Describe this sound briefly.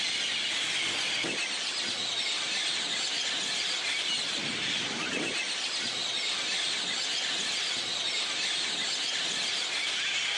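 Dense, continuous chorus of a large bird roost: thousands of great-tailed grackles with green parakeets among them, all calling at once in a steady mass of overlapping high-pitched calls.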